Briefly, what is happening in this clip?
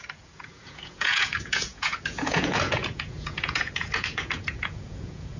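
Small die-cast model cars and their packaging being handled, giving irregular clicks, taps and light knocks.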